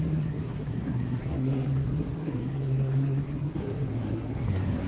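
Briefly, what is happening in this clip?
Street traffic: engines of passing vehicles running, a low hum that changes pitch as different vehicles go by.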